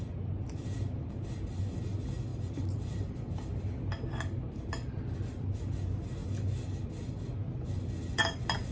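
A metal cake server cuts through cake in a glass dish, with a few light clinks about halfway through and two sharper clicks near the end, over a steady low hum.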